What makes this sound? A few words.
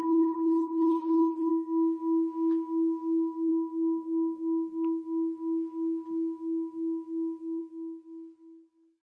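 singing bowl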